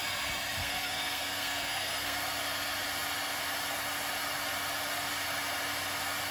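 Energer 2000 W heat gun running steadily: a constant rush of blown air over a low motor hum, as it warms a cold PVC drain tube to soften it.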